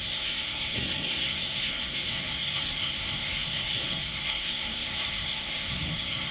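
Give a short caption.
Steady high-pitched outdoor night hiss.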